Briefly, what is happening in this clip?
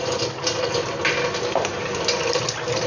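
Pot of biryani on a lit gas burner, sizzling as it is set on dum: a steady hiss with a faint steady hum, broken by several light clicks.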